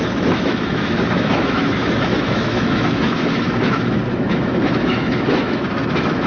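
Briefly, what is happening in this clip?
Diesel locomotive engines running at a depot, a steady drone.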